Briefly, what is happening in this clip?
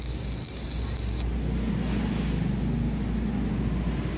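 Stick-welding arc from a Boss Arc 220 inverter welder burning a 4 mm rod: a steady crackling sizzle, which the welder finds a little weak for a 4 mm rod.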